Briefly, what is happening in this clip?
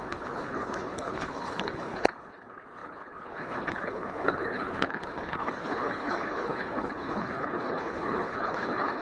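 Steady rushing noise of a bicycle riding on a wet road: tyre hiss and wind on the bike-mounted camera, with scattered clicks and rattles from the bike.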